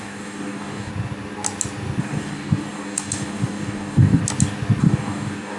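Computer mouse clicking four times, each click a quick double tick of press and release, with a few soft low knocks around the middle over a steady faint hum.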